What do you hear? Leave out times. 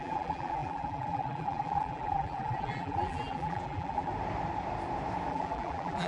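Interior running noise of an SMRT Kawasaki-Sifang C151B metro train travelling between stations.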